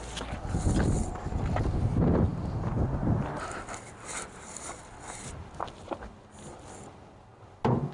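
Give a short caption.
Hammer blows on the cut-off seat-mount bolts under a Kenworth K100 cab floor, knocking them free.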